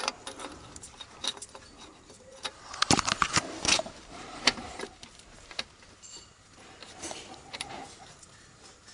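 Irregular metallic clinks and knocks as a new starter motor and its mounting bolts are handled and offered up by hand. The taps come thickest about two and a half to three and a half seconds in.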